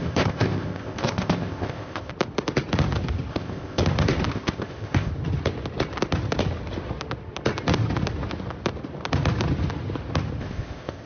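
Fireworks display: a dense, unbroken barrage of aerial shells launching and bursting. The bangs follow one another several times a second, some in quick clusters.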